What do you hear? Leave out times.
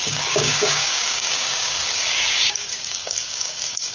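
Sliced onions and diced brinjal sizzling in hot oil in a kadai, with a spatula scraping and knocking against the pan as they are stirred.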